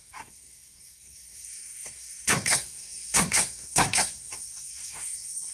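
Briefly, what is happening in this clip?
Pneumatic nail gun firing nails into PVC brick moulding: five sharp shots, each a quick double crack.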